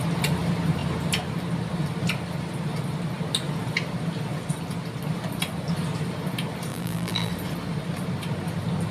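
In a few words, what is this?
cutlery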